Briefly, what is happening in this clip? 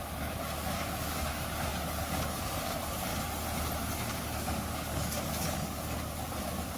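Ford 4560 tractor engine running steadily under load, driving a reaper binder through standing wheat, with the reaper's mechanical clatter and a few sharp clicks.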